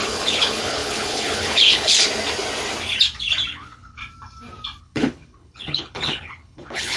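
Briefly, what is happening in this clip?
Kitchen tap running into a sink while a plastic jug is filled, with sharp knocks and clatter from handling the jug and dishes. The sound breaks off abruptly several times into near-silent gaps.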